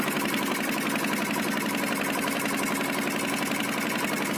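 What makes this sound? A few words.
boat engine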